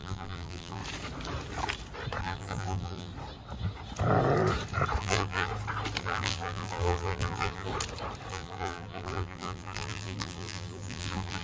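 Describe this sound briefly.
A German Shepherd and a Bernese Mountain Dog at rough play, scuffling and scrabbling on loose dirt. There are dog sounds throughout.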